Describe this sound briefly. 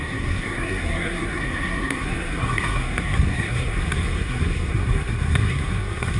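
ATV engine running steadily at road speed, mixed with wind rushing over the microphone.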